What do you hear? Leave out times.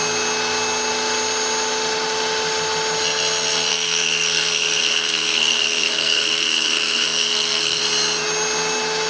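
Electric tile saw running steadily while a small piece of petrified wood is pressed against its blade.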